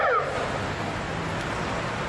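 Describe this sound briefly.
Fire service vehicle's siren in a fast yelp.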